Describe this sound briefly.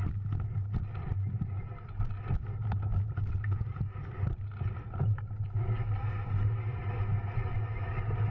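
Electric bike's rear hub motor humming under power, its steady tones carried straight into the camera through an aluminum handlebar mount with no sound isolation. Frequent short knocks and rattles come through as the bike goes over rough trail.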